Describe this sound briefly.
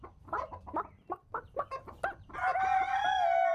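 Chickens clucking in quick short notes over a low hum.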